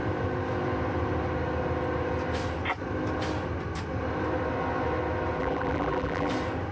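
Diesel-electric freight locomotive running, heard inside the cab as the train rolls: a steady engine drone with several sharp clicks and knocks scattered through.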